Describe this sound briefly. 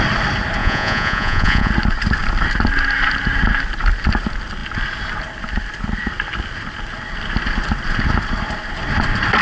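Mountain bike riding fast down a dirt singletrack, heard from an on-board camera: tyres rolling on dirt, the bike rattling and knocking over bumps, and wind on the microphone.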